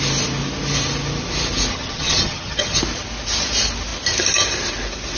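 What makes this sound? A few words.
cloth wiping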